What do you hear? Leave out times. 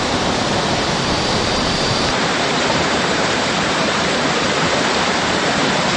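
Shallow rocky stream rushing steadily over stones and small rapids.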